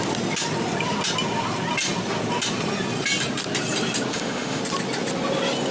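Metal putty knife scraping and clicking against the steel tractor wheel plate while filler is spread around the rim. Sharp clicks come about once every two-thirds of a second for the first few seconds, then a run of lighter clicks, then fewer.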